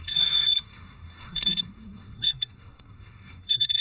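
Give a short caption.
Handheld metal-detector pinpointer beeping as it is probed around a dug hole, sounding off on a buried coin.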